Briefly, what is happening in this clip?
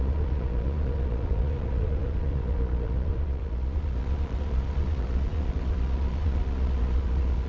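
Steady low rumble of the RoRo ferry MV Confederation's engines and machinery under way.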